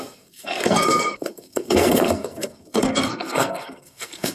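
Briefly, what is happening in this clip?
Glass wine bottles knocking and clinking against each other and on cardboard boxes as they are handled and packed.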